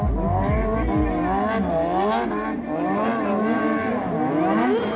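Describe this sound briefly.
Sport motorcycle engine revved hard and continuously during stunt riding, its pitch repeatedly rising and falling as the throttle is worked.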